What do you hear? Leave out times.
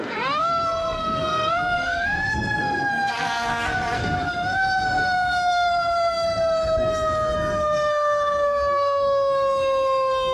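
Fire engine sirens wailing over road and engine noise, several tones rising and falling.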